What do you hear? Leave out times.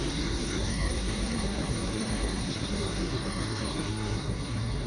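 Helicopter engine and rotor running steadily, heard from on board.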